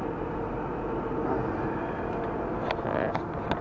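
Truck engine and road noise heard inside the cab while driving slowly: a steady low hum. A few sharp clicks or rattles come in near the end.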